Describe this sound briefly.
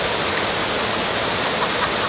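River rapids rushing steadily as whitewater pours over a rock ledge.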